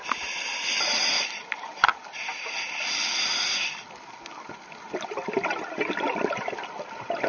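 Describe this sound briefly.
Scuba regulator breathing heard underwater. Long spells of exhaled bubbles gurgling alternate with a few shorter hisses of air drawn through the regulator on each inhalation.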